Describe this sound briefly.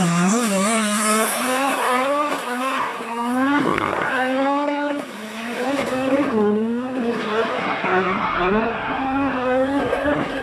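Volkswagen Scirocco drift car sliding under power: the engine revs up and drops back again and again, over steady tyre squeal and skidding.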